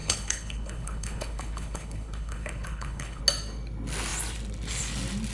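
A metal utensil clinking and scraping against a dish in rapid light clicks, with one sharper clink about three and a half seconds in, followed by softer scraping.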